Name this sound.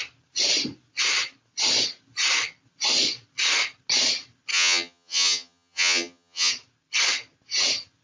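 breathing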